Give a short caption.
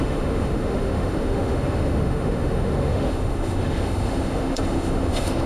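Steady rushing noise of fast river water below a lock and dam.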